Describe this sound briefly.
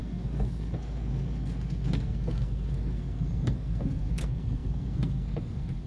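Steady low rumble inside a car's cabin as it drives slowly on a rain-soaked road, with scattered sharp ticks of raindrops striking the windscreen and roof.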